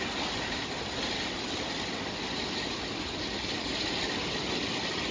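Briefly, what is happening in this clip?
Steady noise of a ferry under way: its engine running under the rush of water past the hull.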